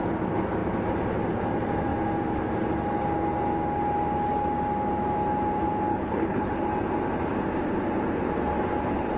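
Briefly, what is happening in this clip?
KiHa 75 diesel railcar running at steady speed between stations, its diesel engine and wheels on the rails making a continuous running noise.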